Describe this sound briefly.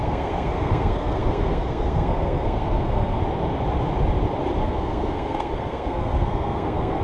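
Wind rushing over the camera microphone with the rumble of skateboard wheels rolling fast on asphalt.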